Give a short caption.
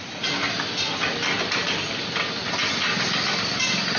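Steel sheet clanking and rattling on a three-roll plate-rolling machine as it is bent into a rim band, a busy run of metallic knocks over a steady mechanical rumble.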